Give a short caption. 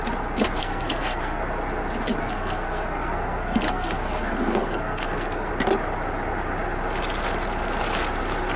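A knife chops thawed pollock on a wooden cutting board.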